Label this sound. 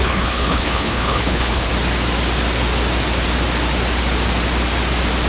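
static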